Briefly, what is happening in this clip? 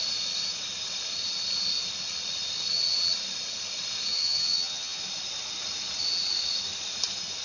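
Night-time riverside outdoor ambience.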